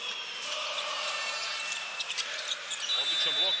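Live basketball game sound in an arena: a ball bouncing on the hardwood court and short high sneaker squeaks over steady crowd noise. A man's commentating voice comes in near the end.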